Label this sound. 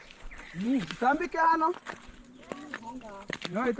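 voices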